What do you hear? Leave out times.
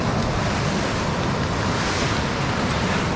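Whitewater rapids of the Youghiogheny River rushing, a steady wash of water noise.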